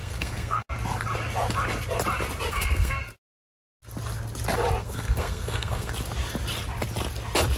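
A dog making a few faint, short pitched cries over a low, steady wind rumble on the microphone. The sound drops out completely for about half a second midway.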